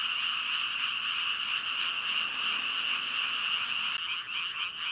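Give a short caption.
A dense chorus of thousands of frogs croaking at once, loud and continuous.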